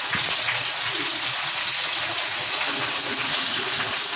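Pork and potatoes in caldereta sauce sizzling steadily in a wok.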